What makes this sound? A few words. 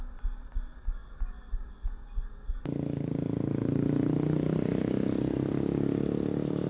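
motorcycle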